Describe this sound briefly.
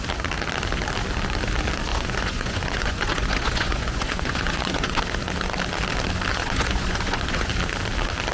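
Steady rain falling, a dense patter of many small drops over a low rumble.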